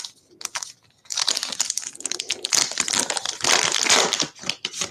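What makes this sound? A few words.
card pack wrapper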